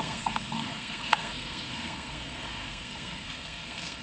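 A screw being turned into a wooden board with a hand screwdriver, giving a few short squeaks and clicks in the first second and a half over a steady background hiss.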